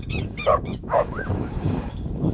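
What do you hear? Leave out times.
Rapid, repeated animal calls: short yelps and sharp, high hooked chirps, one after another, over a low rumbling background.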